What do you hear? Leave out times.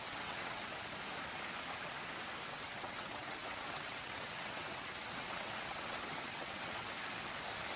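Steady, high-pitched droning hiss of a summer cicada chorus, unbroken and even throughout.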